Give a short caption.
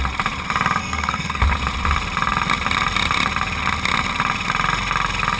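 Racing go-kart's Briggs & Stratton Raptor engine running, heard onboard.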